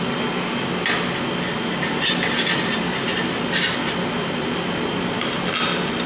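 Light metallic clicks and clinks of small bolts being handled and set into an aluminium engine case by hand, about half a dozen scattered ticks over a steady low background hum.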